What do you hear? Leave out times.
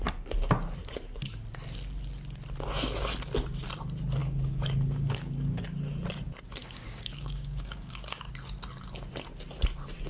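Close-miked eating: a person chewing and biting mutton and biryani rice, with many small wet clicks and smacks throughout.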